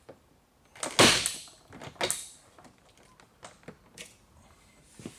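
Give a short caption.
Plastic retaining clips of a Peugeot 607 door trim panel popping loose as the panel is prised and pulled off the door. A series of sharp cracks and rattles.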